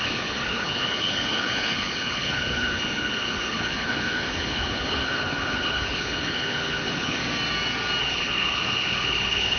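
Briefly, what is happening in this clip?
Truck-mounted hot water extraction carpet cleaning machine running: the steady high whine of its vacuum drawing through the hose and cleaning wand.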